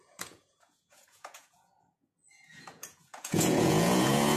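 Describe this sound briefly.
Kisan Kraft KKC SP6522 two-stroke chainsaw engine running with its speed wavering up and down.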